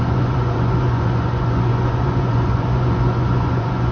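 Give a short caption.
Room air conditioner running: a steady hum and fan noise with a few constant tones.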